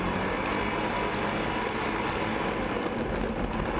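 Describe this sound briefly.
Sport Mod race car's engine running at a steady, moderate speed, heard from inside the cockpit, with the car's body and chassis rattling over the dirt track.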